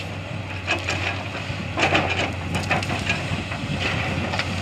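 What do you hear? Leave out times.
Excavator bucket dumping loads of sand and stones into a tipper truck's steel body, heard as bursts of crunching, clattering impacts a few times, over the steady low hum of heavy diesel engines running.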